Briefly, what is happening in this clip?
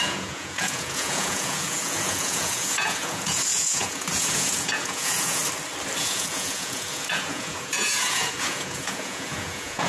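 Paratha frying in butter on a flat iron tawa, sizzling steadily.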